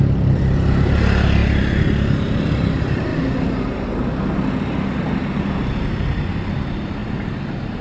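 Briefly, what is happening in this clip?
Road traffic passing.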